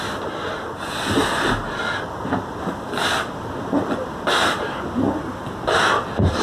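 A man breathing hard from exertion during repeated burpees, with four sharp, breathy exhalations about a second and a half apart. A single thud near the end, from his body landing on the carpeted floor.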